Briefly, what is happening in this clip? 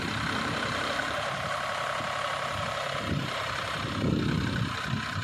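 John Deere 5050D tractor's three-cylinder diesel engine running while the tractor is bogged in deep mud.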